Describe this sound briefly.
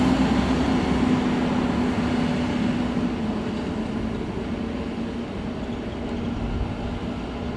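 City bus running along the street.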